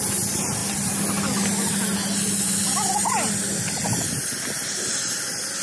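Compressed-air paint spray gun with a gravity-feed cup spraying paint: a steady, airy hiss.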